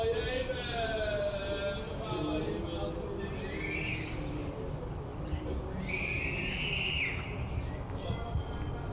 Lamorinierestraat, Antwerp, Belgium - Pesach liturgy over Corona-crisis
Orthodox Jews singing the liturgy during the Corona-crisis, with 10 men spread over gardens and balconies.
Vlaanderen, België - Belgique - Belgien